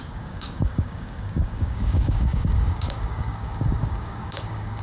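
Handling noise: soft low thumps as the camera is carried around, with a few sharp clicks from the controls of a CB radio being worked and a faint low hum setting in about halfway through.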